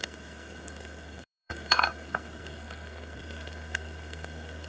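Pork skewers being turned on a small charcoal grill: a cluster of sharp metallic clinks against the wire grate about two seconds in, with a few lighter clicks, over a faint sizzle and a steady low hum.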